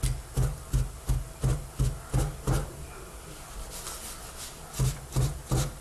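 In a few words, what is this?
carton tapping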